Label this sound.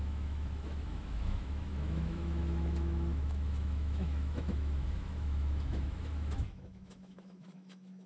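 car engine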